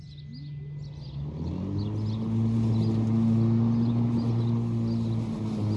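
Viking MA 400 cordless mower's 750 W electric motor and blade running with a steady hum, rising in pitch about one and a half seconds in and then holding steady.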